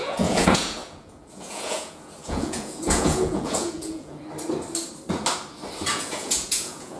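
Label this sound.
power screwdriver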